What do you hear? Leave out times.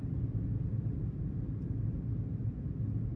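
Boeing 737-800 heard from inside the cabin while taxiing: a steady low rumble of the CFM56-7B engines at taxi power and the wheels rolling, with no spool-up.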